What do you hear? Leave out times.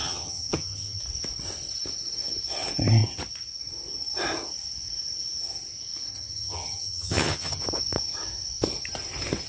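Insects trilling steadily at one high pitch, over footsteps on wet ground and leaves with scattered rustles and knocks.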